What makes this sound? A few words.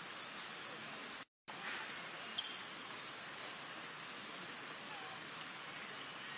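insects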